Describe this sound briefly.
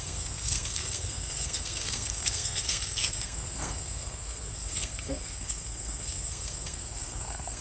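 Forest ambience: a steady low rumble under a steady, thin, high-pitched insect drone.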